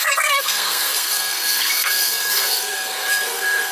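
Power tool working wood: a steady whine with a hiss of abrasion.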